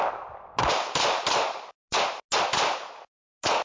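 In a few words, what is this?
pistol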